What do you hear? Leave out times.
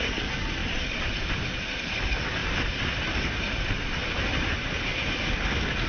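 Steady engine noise from a rescue craft.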